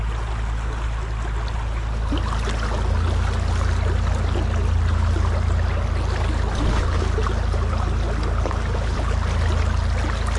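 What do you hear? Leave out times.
River water running steadily around a wading angler.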